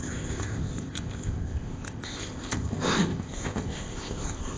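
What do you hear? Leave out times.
Glossy nylon shell of a Moncler down jacket rustling and crinkling as hands handle it.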